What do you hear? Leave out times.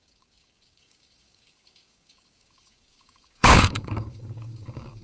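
Underwater speargun shot.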